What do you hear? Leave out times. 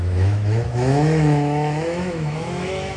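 Suzuki Vitara's BMW M47 2.0-litre diesel engine revving hard under load as the 4x4 climbs a steep dirt slope.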